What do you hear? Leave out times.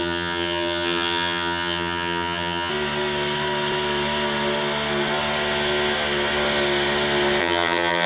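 A pickup truck's engine pulling a weight-transfer sled at a truck pull.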